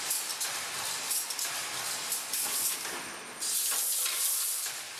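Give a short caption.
Wire-spacer welding machine running: a steady mechanical clatter and hiss.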